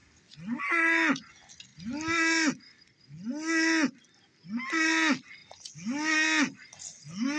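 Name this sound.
cow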